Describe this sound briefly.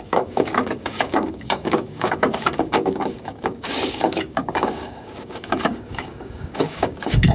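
Irregular clicking and clattering of hands and tools on the fuel filter housing of a semi truck's diesel engine.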